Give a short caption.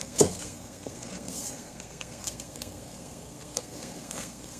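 Kitchen knife being forced down through a dense, tightly packed head of green cabbage: faint crackles and ticks as the crisp leaves give.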